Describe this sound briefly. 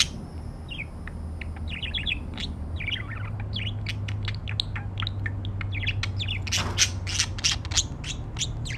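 Pet budgerigars chirping and warbling in a rapid, continuous stream of short, high chirps.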